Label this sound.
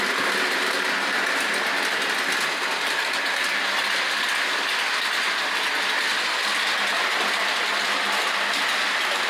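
model train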